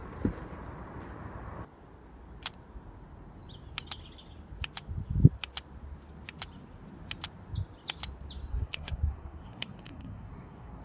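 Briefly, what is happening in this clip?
LEGO brick pistol being worked by hand: irregular sharp plastic clicks and clacks from its trigger and rubber-band blowback slide.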